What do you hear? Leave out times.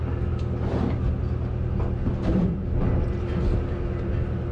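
A party fishing boat's engine running steadily with a constant low drone, with scattered knocks and clicks over it.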